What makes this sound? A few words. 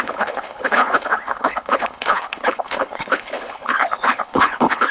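duck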